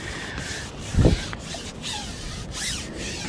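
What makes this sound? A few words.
rubbing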